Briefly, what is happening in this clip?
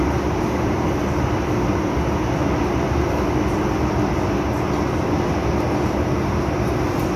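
Cabin noise of an MTR M-Train electric multiple unit running between stations.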